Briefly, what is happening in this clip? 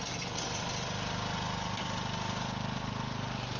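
Westwood ride-on lawnmower's engine running steadily while the mower is driven.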